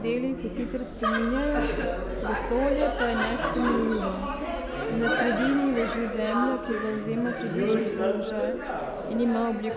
sonic fragment from 45m59s till 52m15s